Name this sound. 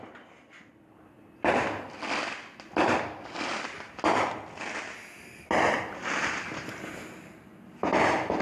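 bangs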